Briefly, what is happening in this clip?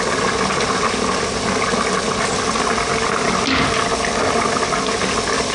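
A large pot of beef and tomato stew bubbling steadily at a hard boil on maximum heat.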